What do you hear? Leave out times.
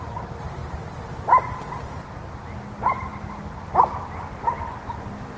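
A dog barking.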